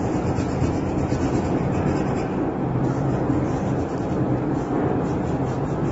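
Crayon scribbling on a sheet of paper while colouring in, a steady scratching made of quick back-and-forth strokes.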